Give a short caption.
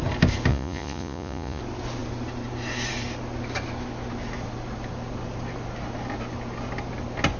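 Plywood shelf knocking and scraping against the cabinet sides as it is worked into an upper cabinet and dropped onto its adjustable shelf pins.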